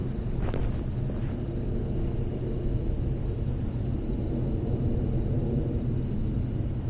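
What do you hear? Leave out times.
Chorus of night insects.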